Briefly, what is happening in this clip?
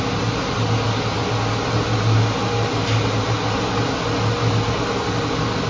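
Steady mechanical hum and air noise of workshop ventilation, with a strong low drone.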